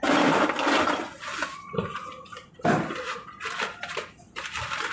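Rustling of a crumpled paper bag and clattering of metal studs being handled, with one sharp metallic knock about three seconds in.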